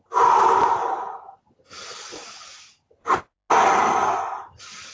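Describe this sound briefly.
A man breathing deeply in through the nose and out through the mouth in a slow breathing exercise.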